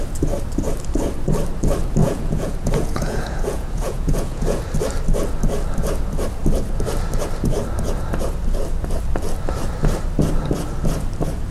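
Fingertips rubbing wet newsprint off the back of a packing-tape image transfer, in quick, even, repeated strokes that scrub the soaked paper fibres away and leave the ink on the tape.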